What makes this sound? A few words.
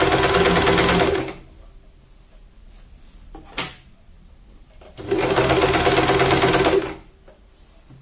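sewing machine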